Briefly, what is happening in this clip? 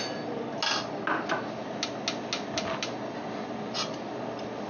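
Metal spoon clinking and scraping against a stainless steel saucepan as sliced onion is tipped in.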